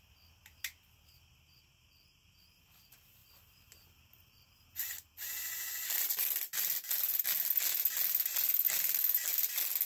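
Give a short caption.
Crickets chirp steadily while bolts are started by hand on a tractor's front-hub cover.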